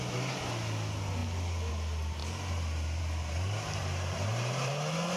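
Off-road vehicle engine revving under load, its pitch dipping and rising, with a strong rise about four seconds in that falls away near the end.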